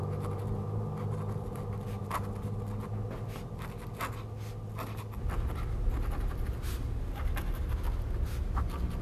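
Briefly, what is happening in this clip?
Pen scratching on paper in many short strokes, over a low steady hum.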